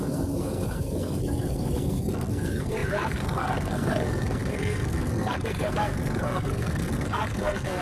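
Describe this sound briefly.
An old diesel tractor's engine running steadily while it pulls a tine cultivator through the soil.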